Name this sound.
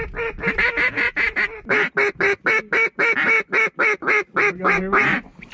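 duck call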